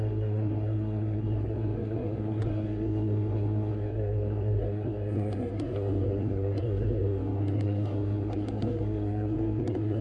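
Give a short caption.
Komatsu GD655 motor grader's diesel engine running steadily while the machine grades a dirt road, with scattered light clicks and rattles over it.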